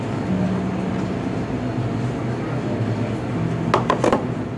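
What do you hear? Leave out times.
Steady low machine hum.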